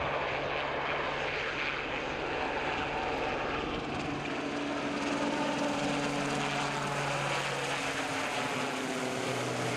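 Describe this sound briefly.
RAF Westland Sea King search-and-rescue helicopter flying low: loud, steady rotor beat and the whine of its twin Rolls-Royce Gnome turboshaft engines.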